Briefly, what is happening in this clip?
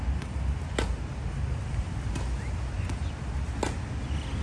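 Tennis rally.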